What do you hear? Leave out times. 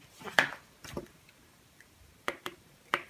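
Push buttons of a Lightwave RF wired LED dimmer switch being pressed: about ten small clicks at uneven intervals.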